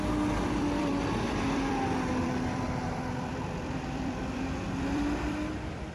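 Volvo B9TL double-decker bus's diesel engine running as the bus pulls away. Its steady drone dips slightly in pitch, rises again and grows fainter near the end.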